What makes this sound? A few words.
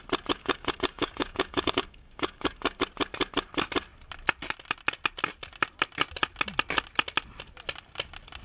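paintball marker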